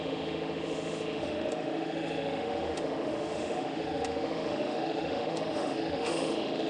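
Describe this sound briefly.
A boat engine idling steadily: a constant low hum made of several unchanging tones. A few sharp ticks are scattered through it.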